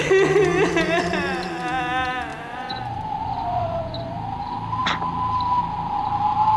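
Eerie horror-intro soundscape: ghostly wails glide and waver up and down, then settle into one long, wavering high tone over a low hum.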